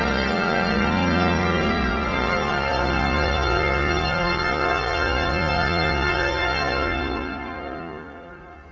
Organ concert Marienkirche - 1/7 Organ concert Marienkirche
01 Dietrich Buxtehude_ Toccata in F-Dur
Berlin, Germany